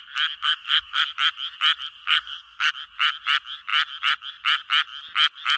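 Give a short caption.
Male Japanese tree frogs giving their mating call in a chorus.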